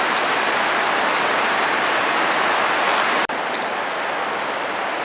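Steady rushing outdoor noise with no distinct events, louder in the middle stretch and broken twice by brief dropouts at cuts between shots.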